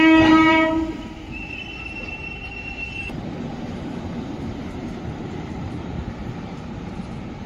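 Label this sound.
train horn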